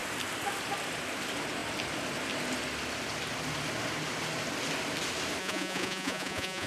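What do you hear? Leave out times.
A hailstorm: hail and rain falling steadily in a dense hiss, with scattered sharp ticks of hailstones striking the ground.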